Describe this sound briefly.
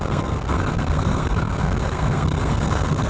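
Steady low drone of a Scania coach cruising at highway speed, heard inside the cabin: engine and road noise.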